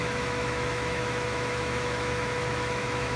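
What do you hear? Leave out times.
Steady machine hum with a constant high whine over a hiss, unchanging throughout, like a fan or other running shop equipment.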